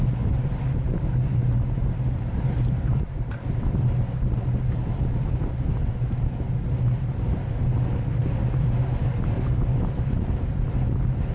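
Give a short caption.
Steady wind and road rumble on an action camera riding along on a road bike at race pace, a low, even rush with no letup.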